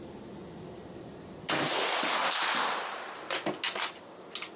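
A single shot from a 6.5×55mm Swedish M38 Mauser rifle about one and a half seconds in, its report echoing for about a second. Then come about five short metallic clicks as the bolt is worked to eject the spent case and chamber the next round.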